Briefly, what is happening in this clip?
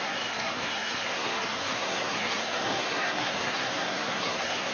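Steady rain falling, an even hiss that holds throughout and grows slightly louder.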